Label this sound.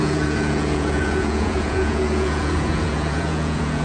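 travel lift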